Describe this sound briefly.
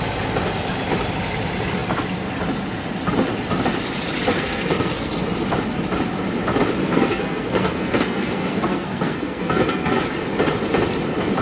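Heritage diesel locomotive and its train passing.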